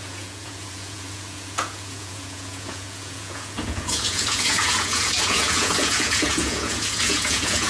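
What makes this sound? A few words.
water tap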